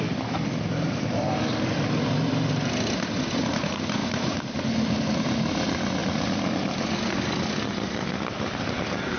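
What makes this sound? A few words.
motorcycle engine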